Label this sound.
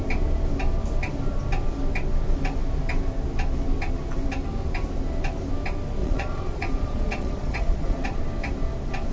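ticking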